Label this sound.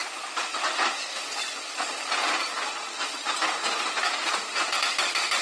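hydraulic breaker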